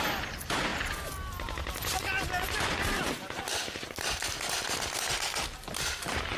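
Paintball markers firing in rapid strings of shots, several guns going at once.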